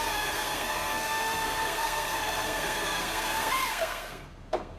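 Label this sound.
chainsaw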